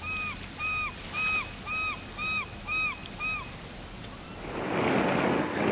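A bird calling eight times in quick succession, short clear pitched calls about two a second. From about four and a half seconds in, wind rushes over the microphone.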